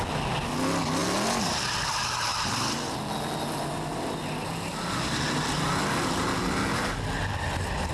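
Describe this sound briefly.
BriSCA F1 stock car's V8 engine revving hard, its pitch rising and falling again and again as the throttle is opened and lifted through the bends.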